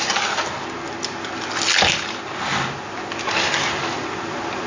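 Hand wire whisk beating a thick cream-cheese and quark filling in a plastic bowl, a continuous wet stirring with many quick strokes. There is a louder knock about two seconds in.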